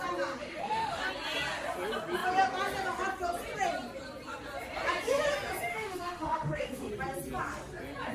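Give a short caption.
Speech: a woman talking into a handheld microphone in a large room, with chatter.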